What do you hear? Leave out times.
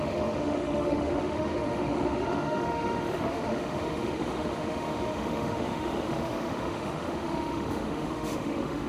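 A 2006 Summit 24 x 120 engine lathe running under power, with a steady whine from its headstock gearing and a few sharp clicks.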